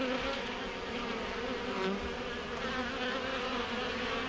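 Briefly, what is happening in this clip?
A cast swarm of honeybees buzzing steadily at a top-bar hive entrance as the colony settles into its new hive, with workers fanning their wings at the entrance.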